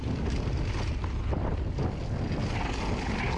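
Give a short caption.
Wind rushing over the microphone and mountain bike tyres rolling over dirt singletrack, a steady low rumble with scattered clicks and rattles from the bike over bumps.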